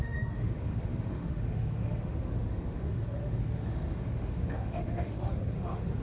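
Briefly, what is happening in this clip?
Tour boat's engine running steadily, a low drone, with passengers' voices faint over it.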